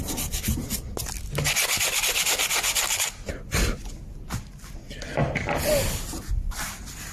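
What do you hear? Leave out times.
Hand rubbing down of a wooden clock bracket with an abrasive, heard as spells of fast back-and-forth scratchy strokes.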